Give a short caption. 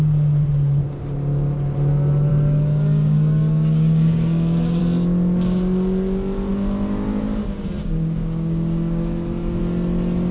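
1990s Honda Civic's engine heard from inside the cabin, driven hard around a circuit.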